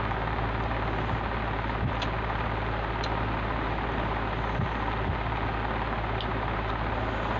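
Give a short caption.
Steady hiss and low hum, with a few sparse soft clicks and knocks from green mango slices being picked up and eaten.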